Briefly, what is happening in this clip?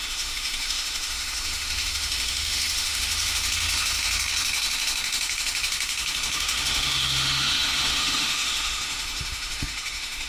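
Motorcycle engine running while riding, a fast rattling engine note with road and wind noise.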